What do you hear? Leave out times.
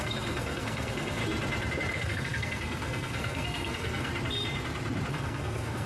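Car engine idling, heard from inside the cabin: a steady low rumble with a faint, even ticking over it.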